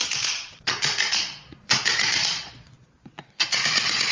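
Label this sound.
hand tool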